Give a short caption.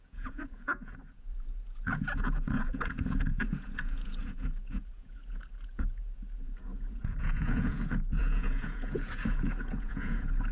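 Kayak hull scraping and knocking against the edge of a wooden dock as it is dragged up out of the water, in several rough bursts with sharp knocks between them.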